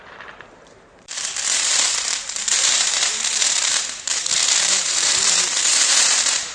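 Ground firework fountain sending up a column of sparks: it starts suddenly about a second in with a loud, continuous hissing crackle.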